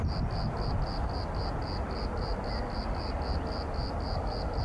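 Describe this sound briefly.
Cricket chirping in a steady, rapid, even pulse, with a few short bird chirps.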